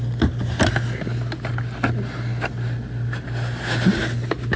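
Handling noise from a plastic VHS cassette being turned in the hands, with a few sharp clicks, the loudest near the end, and soft rustling, over a steady low hum.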